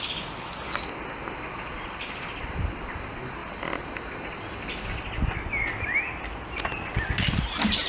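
Small birds chirping outdoors, short high calls every second or so. A sharp click comes about half a second in, and a few low rumbles on the microphone come and go.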